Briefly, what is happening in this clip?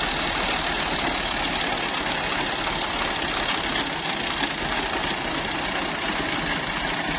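New Holland 480 tractor's diesel engine running steadily while it drives a front-mounted reaper cutting wheat.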